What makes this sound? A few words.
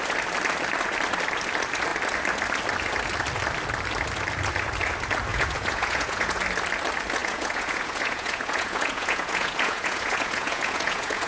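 applause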